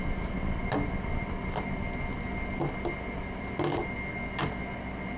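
About six light, sharp knocks and clicks as small objects and packaging pieces are handled and set down on a tabletop, over a steady background hum.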